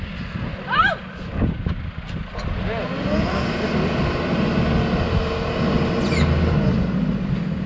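Wheel loader's diesel engine revving up and holding at higher revs under hydraulic load while its boom and silage grab move, from about two and a half seconds in until near the end.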